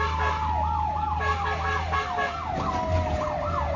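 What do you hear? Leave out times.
Fire-and-rescue vehicle sirens sounding while responding.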